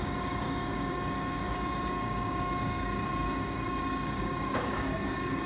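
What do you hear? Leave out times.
The overhead hydraulic power unit of a 2004 Cram-A-Lot baler/compactor runs steadily while the press cycles, a constant machine hum and whine with a couple of sharp clicks.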